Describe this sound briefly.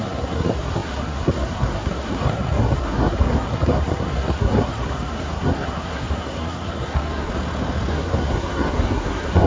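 Riding on a motorcycle through city traffic: engine and road noise with a heavy, uneven low rumble of wind on the microphone.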